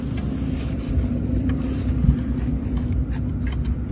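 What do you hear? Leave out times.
Steady low rumble with a hum, under a few light clicks and knocks as the wooden wing and centre section are pushed together and handled.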